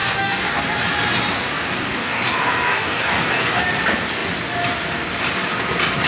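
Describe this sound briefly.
Steady rush of churning water in the kiddie canoe ride's pump-fed trough.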